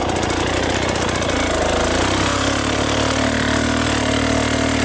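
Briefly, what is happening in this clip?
Dirt bike engine running at low to moderate revs while the bike is ridden through a shallow river, the engine note shifting up and down.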